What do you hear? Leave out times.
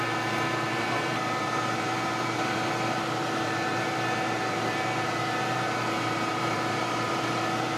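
An engine idling steadily, holding one even pitch throughout.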